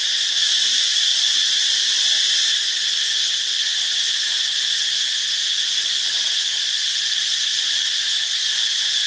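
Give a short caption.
A chorus of insects droning steadily and high-pitched, without a break.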